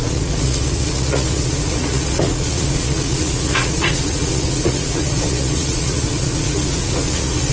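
Beef hamburger patty frying, a steady sizzle with a few faint clicks in the first half.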